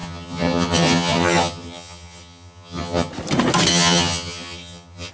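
Toy train set pieces (track, a transformer, a plastic toy plane) clattering and rattling together in a plastic crate as it is picked up and moved, in three bouts of clatter.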